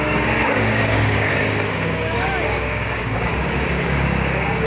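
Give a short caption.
Diesel engine of a barge-mounted long-reach excavator running steadily under hydraulic load as it works its bucket.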